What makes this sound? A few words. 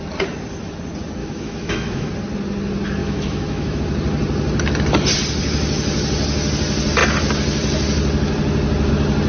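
injection moulding machine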